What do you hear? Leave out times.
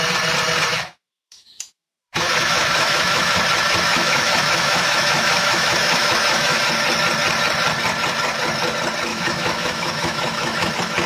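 Small electric mini sewing machine running steadily as it stitches fabric, sewing a test seam to check the threading.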